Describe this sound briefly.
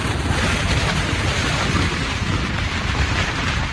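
Wind buffeting the microphone of a moving vehicle over road noise: a steady, loud rushing with uneven gusts throughout.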